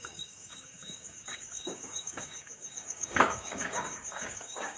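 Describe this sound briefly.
Crickets chirping in a steady, rapidly pulsing high trill.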